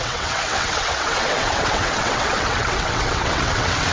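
Car tyre driving through floodwater on a road, giving a steady rushing splash of sprayed water.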